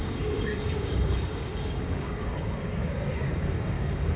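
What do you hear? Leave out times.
Outdoor insect chorus.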